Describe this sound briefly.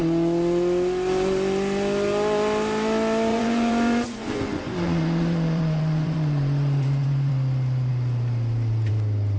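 Turbocharged Honda Prelude four-cylinder engine heard from inside the car on a hard acceleration run.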